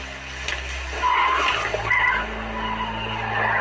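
A car's tyres squealing as it pulls away: two short squeals, a little over a second in and about two seconds in, then a fainter scrub. A steady low electrical hum from the recording runs underneath.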